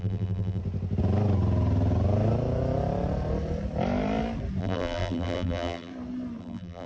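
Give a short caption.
Yamaha YZF-R25's parallel-twin engine through an aftermarket Tiger exhaust, riding on the road.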